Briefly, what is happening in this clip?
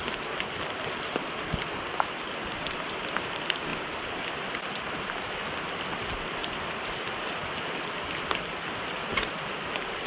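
Rain falling steadily as a constant hiss, with scattered single drops landing close by as separate ticks.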